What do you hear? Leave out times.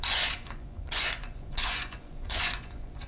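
Socket ratchet wrench clicking as it backs off a nut holding an outboard's lower unit.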